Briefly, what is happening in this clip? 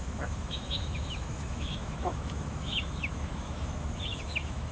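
Hens clucking faintly.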